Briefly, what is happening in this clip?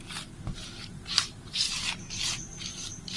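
Silicone spatula stirring a thick cream-and-mayonnaise dressing and scraping it around a bowl: faint, irregular short scrapes and rubs.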